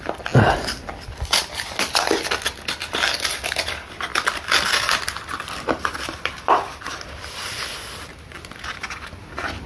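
Small cardboard box opened by hand: a paper seal tearing, then the lid and a folded paper insert crinkling and rustling in short irregular spells, with one sharp snap about six and a half seconds in.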